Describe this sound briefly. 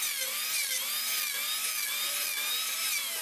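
Handheld electric planers shaving a red hardwood beam, the motors' pitch wavering up and down repeatedly as the blades bite, with a steady low hum underneath and two short lulls between passes.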